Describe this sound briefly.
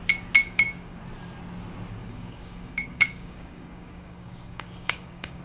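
A thin wooden stick tapping the rim of a small glass cup: light glass clinks with a short ring.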